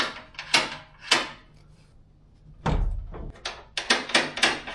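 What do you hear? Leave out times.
Metal projector lens-mount brackets and plates being unbolted and handled by hand.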